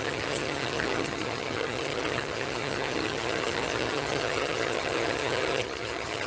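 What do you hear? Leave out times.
Heavy rain falling steadily: a dense, even hiss of water with scattered drop ticks.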